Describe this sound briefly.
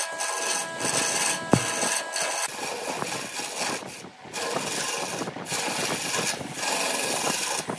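Wood lathe spinning a wooden blank while a hand-held turning tool cuts it: a continuous scraping cut with many small ticks.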